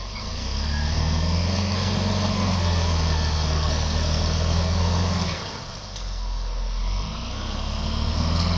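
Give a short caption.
A bulldozer's diesel engine running loud under load.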